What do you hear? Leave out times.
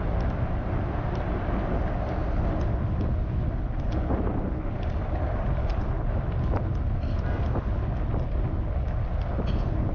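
Steady wind rush on the microphone and rolling tyre noise from a Trek Farley 9.6 fat bike being ridden, with a faint hum and a few small clicks.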